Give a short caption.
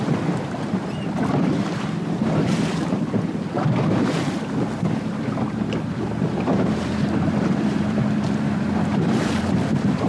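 Wind buffeting the microphone in frequent gusts and water splashing past the hull, over the steady hum of the inflatable chase boat's outboard motor.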